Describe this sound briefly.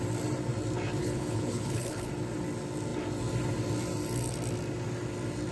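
Lathe motor running with a steady hum while a hand-held turning tool cuts a spinning resin pen blank, making a continuous scraping sound as shavings come off.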